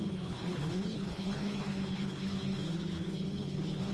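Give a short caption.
A hexacopter's motors and propellers hum steadily in flight, the pitch wavering up and down as the motors speed up and slow down to hold and steer the copter.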